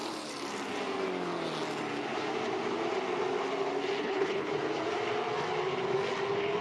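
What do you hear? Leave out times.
A pack of late model stock cars racing on a short oval, their V8 engines at full throttle in many overlapping notes that rise and fall in pitch as the cars sweep past.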